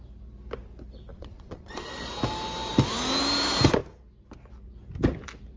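Kobalt 18V cordless drill driving a screw into a plastic tool housing for about two seconds, its motor whine stepping up in pitch partway through. A few short knocks of handling come before and after.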